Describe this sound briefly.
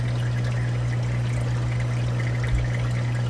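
Water trickling and pouring steadily in a saltwater aquarium sump, over a steady low hum.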